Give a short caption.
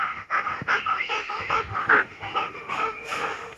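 German Shepherd dogs panting hard after a play-fight, a run of quick short breaths.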